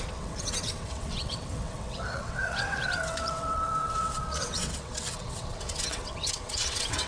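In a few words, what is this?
rooster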